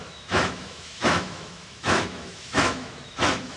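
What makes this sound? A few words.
steam locomotive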